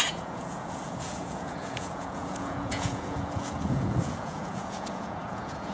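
Light clicks and knocks of tent poles and spreader bars being handled and fitted, one sharper click just after the start, over a steady outdoor hiss.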